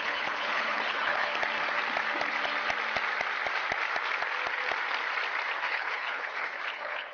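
Concert-hall audience applauding, the clapping dying away near the end.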